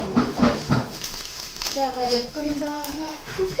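People talking in a small room, including a higher-pitched voice in the second half, with a few light knocks early on.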